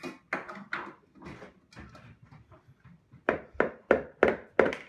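A raw egg tapped against the rim of a plastic mixing bowl to crack it: a couple of single knocks in the first second, then a run of sharp taps about three a second in the second half.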